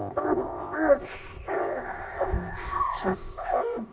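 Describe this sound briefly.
Twelve-day-old Komondor puppies whining and whimpering.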